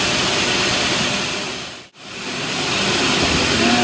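CNC machining centre drilling a part under flood coolant: a steady hiss of coolant spraying and splashing inside the machine enclosure. It drops away briefly about halfway through, then comes back.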